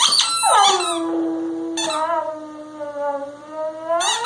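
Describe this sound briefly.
Cairn Terrier chewing a squeaky plush toy and howling along with it.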